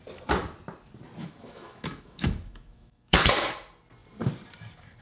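Porter-Cable 16-gauge pneumatic nail gun firing once about three seconds in, a sharp crack that dies away quickly, driving a nail into white oak. Before it come a few lighter knocks as the wood is handled on the bench.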